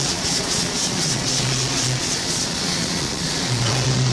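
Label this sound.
spray bottle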